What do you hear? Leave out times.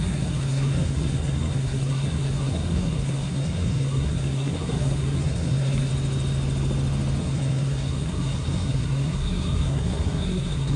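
Helicopter in steady cruising flight, heard from inside the cabin: a loud, unchanging low drone of rotor and engine with a thin high whine over it.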